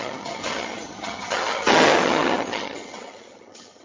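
Rifle fire: a quick, uneven run of shots, then much louder gunfire close by about one and a half seconds in that rings out and fades over about a second.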